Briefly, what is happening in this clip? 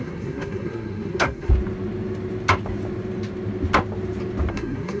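Meat cleaver chopping roast lechon, its crackling skin and bones, on a round wooden chopping block: a string of sharp, irregularly spaced chops, some in quick clusters, over a steady low hum.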